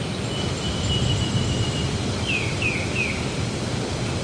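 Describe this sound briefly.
Outdoor field ambience.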